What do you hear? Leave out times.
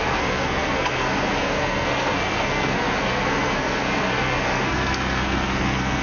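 Slipform curb machine running steadily as it extrudes a concrete curb.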